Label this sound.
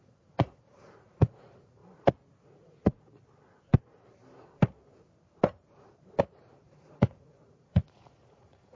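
hand tamper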